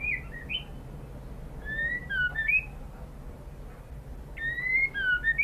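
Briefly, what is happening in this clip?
Female white-rumped shama calling.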